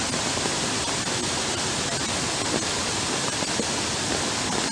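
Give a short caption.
Heavy rain falling steadily onto a flooded path: a dense, even hiss.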